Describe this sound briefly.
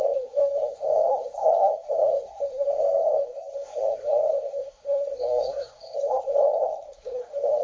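Many spotted doves cooing at once, their phrases overlapping without a break.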